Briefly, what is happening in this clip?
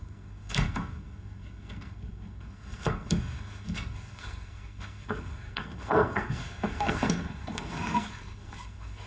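Hand chisel paring a wooden tenon and the pieces being handled and fitted into a mortise: scattered light scrapes and knocks of wood and steel on wood.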